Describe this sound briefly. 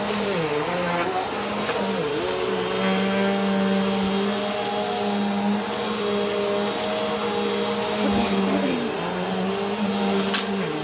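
Bissell Helix upright vacuum cleaner running steadily over carpet with a high whine, its motor pitch dipping briefly now and then as the head is worked over the rug. A few sharp crackles of debris being sucked up.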